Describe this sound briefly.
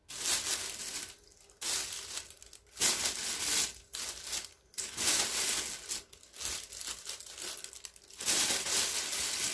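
Potting soil with perlite being scooped from a plastic bag and poured and pressed into a pot around rooted cuttings.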